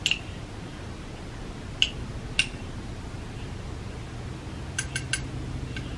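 Spoon clinking and tapping against a small glass baby-food jar as the food is stirred and scooped: scattered light clicks, with a quick run of three or four about two-thirds of the way through.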